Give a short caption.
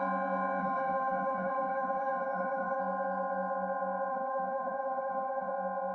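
Metal singing bowls ringing together in a sustained, layered drone, the low tone wavering slowly.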